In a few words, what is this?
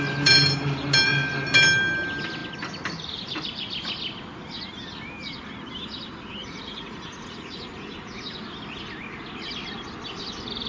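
crossing bell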